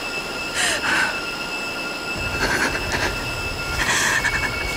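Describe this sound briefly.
A woman's frightened breathing.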